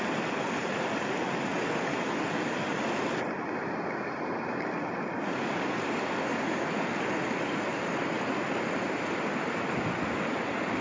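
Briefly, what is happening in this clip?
Steady rushing outdoor noise, like wind and moving water, with no voices.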